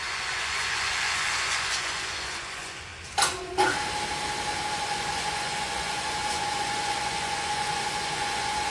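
Electric overhead hoist, worked from a pendant control, moving a suspended steel flatbed. A steady rushing noise at first, then two clunks about a second apart, then the hoist motor runs with a steady whine.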